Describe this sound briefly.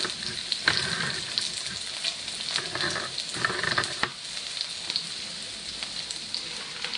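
Sliced onion sizzling in hot oil in a frying pan, a steady hiss.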